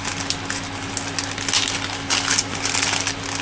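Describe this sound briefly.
Hands handling small printer parts and a sensor cable: light rustling and small clicks.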